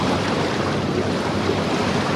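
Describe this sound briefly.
Steady rush of water and wind on the microphone from a sailing yacht under way, with a low, even hum underneath.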